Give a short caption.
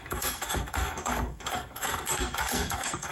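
Allen wrench being turned by hand to tighten the cap bolt on top of a stroller's front wheel fork.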